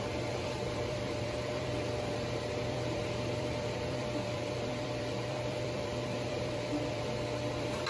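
A steady mechanical hum, with two sharp clicks near the end.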